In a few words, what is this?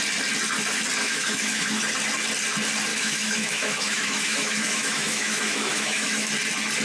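bath tap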